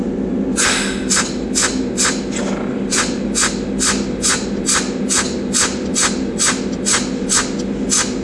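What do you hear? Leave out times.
Cold welding machine firing short pulses, each a brief sharp crackle as the electrode tacks a spot weld on the seam, over a steady electrical hum.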